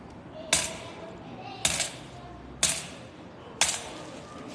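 Coins dropped one at a time into a metal bowl, four sharp clinks about a second apart, each followed by a brief ring from the bowl.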